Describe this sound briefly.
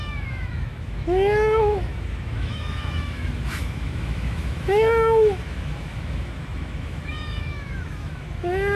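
A kitten crying.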